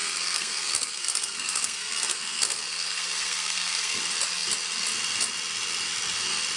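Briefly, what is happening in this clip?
Electric hand mixer running steadily with a constant motor hum, its beaters whipping egg whites and powdered sugar into meringue in a stainless steel pot.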